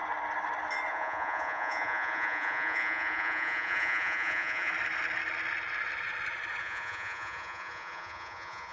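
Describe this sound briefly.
Sound-equipped ScaleTrains model of a CSX ES44AH, its decoder playing a GE GEVO diesel engine sound.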